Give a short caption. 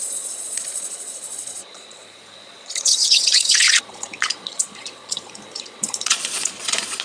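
Scissors faintly snipping hair.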